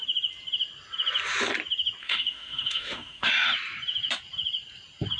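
A cricket chirps in short, evenly repeated trills. Over it come two noisy sips of hot coffee and two sharp clinks of a spoon against a ceramic mug, the first clink the loudest sound.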